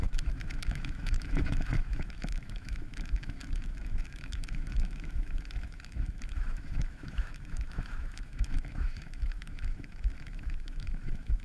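Wind buffeting the camera microphone while skiing downhill at speed, a steady low rumble, with the hiss and scraping chatter of skis running over packed snow.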